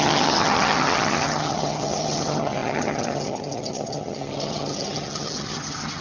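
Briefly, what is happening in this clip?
A car's engine revving hard as it is driven fast on a dirt track, with the tyres spraying loose dirt and gravel.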